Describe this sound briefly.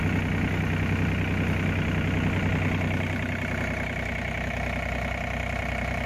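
Komatsu PC30-5 mini excavator's diesel engine idling steadily, heard close up with the engine cover open.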